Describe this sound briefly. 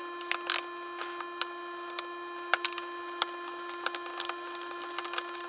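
Irregular clicks, snaps and knocks of plastic and metal laptop parts being handled as an HP laptop is taken apart: case panels unclipped and the motherboard lifted out of the chassis.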